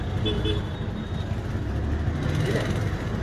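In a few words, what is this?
road traffic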